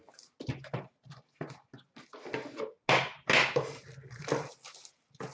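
Plastic wrapping torn open by hand: a run of short irregular crinkling rips, loudest about three seconds in.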